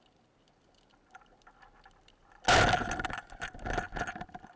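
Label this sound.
speargun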